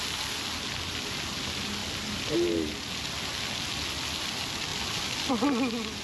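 Ground-level fountain jets spraying up and pattering back onto wet stone paving, a steady hiss. Two short wavering vocal exclamations cut across it about two and a half and five and a half seconds in, the second louder.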